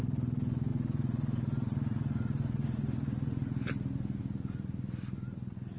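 A vehicle engine runs with a steady low hum that fades gradually, as if moving away. A few faint light clicks come through about halfway and near the end.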